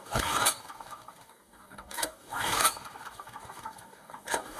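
Recoil starter of a DuroStar DS4000S generator's 7 hp air-cooled overhead-valve engine pulled three times, about every two seconds, each pull a brief rising whir as the engine cranks. The engine is on full choke and does not start.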